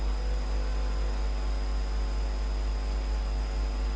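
Steady low electrical hum with a faint, thin high whine. Nothing starts or stops.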